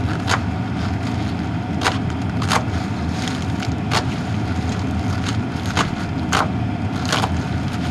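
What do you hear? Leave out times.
Kitchen knife chopping fresh herbs on a plastic cutting board.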